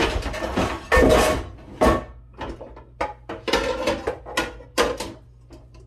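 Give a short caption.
Metal pots and pans clattering and clanking as a frying pan is pulled out from among other cookware.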